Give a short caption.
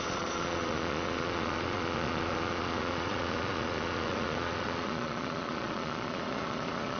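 Toyan FS-V800 model V8 four-stroke engine starting.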